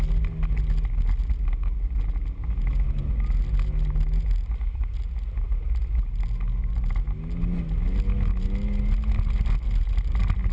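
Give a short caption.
Off-road 4x4's engine running and revving up and down as it works along a rough trail, over a heavy steady low rumble.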